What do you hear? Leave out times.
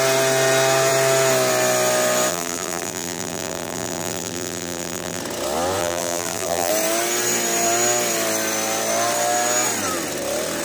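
Petrol leaf blower running, its small engine revved up and throttled back several times.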